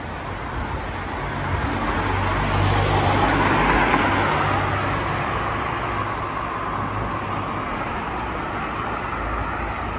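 Car traffic on a wet street: tyres hissing on the rain-soaked road as a car passes, swelling to its loudest about three and a half seconds in and then fading slowly, over a steady low engine hum.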